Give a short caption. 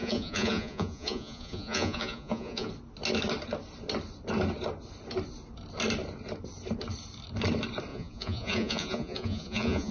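Hand-cranked wooden pelican automaton clicking and knocking as its crank turns the mechanism that works the head and beak.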